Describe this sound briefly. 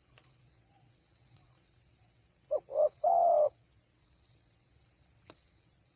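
Spotted doves cooing.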